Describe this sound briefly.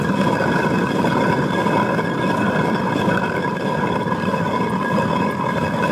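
Hand-turned stone quern grinding grain into flour: the upper millstone spun fast on the lower stone, making a steady, continuous grinding rumble.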